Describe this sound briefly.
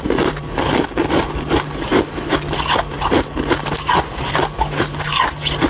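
Close-up crunching and chewing of frozen shaved ice: crisp, irregular bites and grinding crunches, one after another.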